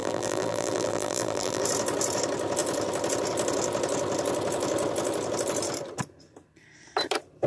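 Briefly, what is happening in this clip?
Domestic sewing machine running steadily as it stitches fabric.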